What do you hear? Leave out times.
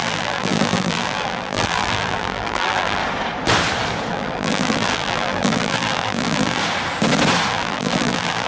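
Daylight fireworks show: aerial shells bursting overhead in an unbroken run of loud bangs.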